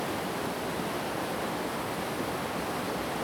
玉門關, 種瓜坑, Puli Township - Stream sound
Stream sound
Zoom H2n MS+XY
Nantou County, Taiwan, 26 March 2016